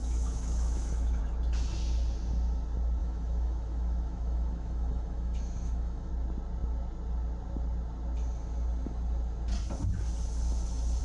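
M7 railcar toilet flushing into its stainless-steel bowl, starting with a sudden burst and a second short burst about nine and a half seconds in, over the railcar's steady low rumble.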